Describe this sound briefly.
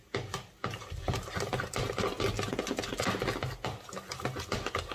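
A metal spoon stirring thick cake batter in a plastic mixing bowl, with rapid clicking and scraping against the bowl's sides.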